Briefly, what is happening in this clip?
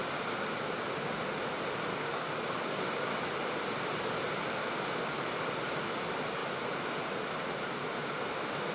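Steady rain falling on tiled roofs and trees: an even hiss that keeps the same level throughout, with no single drops or gusts standing out.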